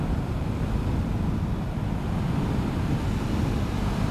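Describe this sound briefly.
KTM Duke 390's single-cylinder engine accelerating through the gears.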